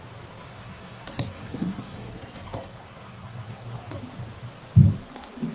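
Computer mouse clicking: about ten short, sharp clicks in small groups, some in quick pairs, over a quiet background.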